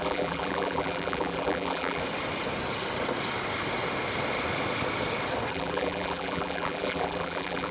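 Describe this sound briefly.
Motorcycle engine running steadily while riding along a rough dirt road, under a constant rush of wind and road noise.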